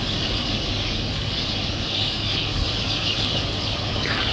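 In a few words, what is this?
birds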